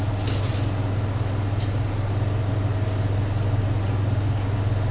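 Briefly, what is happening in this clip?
A steady low hum with scattered clinks and knocks of pans and utensils at an electric stove where eggs and potatoes are frying.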